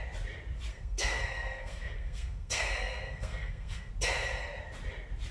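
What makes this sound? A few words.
breathing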